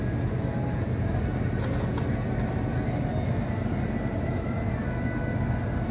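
Steady low hum of supermarket background noise beside the open refrigerated display cases.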